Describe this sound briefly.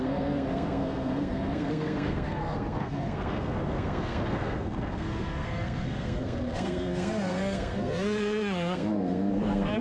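Motocross dirt bike engine revving up and down hard, its pitch climbing and falling repeatedly as the rider works the throttle and shifts gears, heard close up from an on-board camera.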